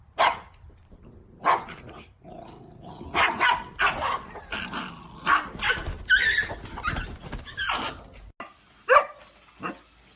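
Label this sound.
dog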